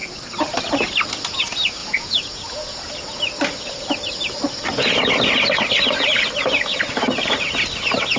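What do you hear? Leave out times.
Chickens clucking agitatedly in repeated bursts as they are handled and moved by hand.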